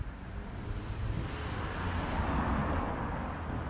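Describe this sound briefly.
Street traffic.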